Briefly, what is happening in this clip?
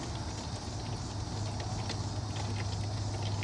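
Thin stream of engine oil draining from an oil pan drain hole and pattering into a drain pan, with irregular light ticks of spatter.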